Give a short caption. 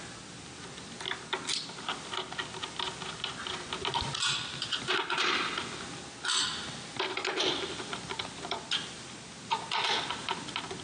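Irregular small clicks, taps and short scrapes of a screwdriver and metal parts being handled while a diaphragm pump unit's housing is screwed back together.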